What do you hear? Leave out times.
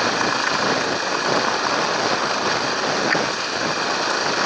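Off-road motorcycle riding along a bumpy dirt trail: a steady engine-and-rushing noise.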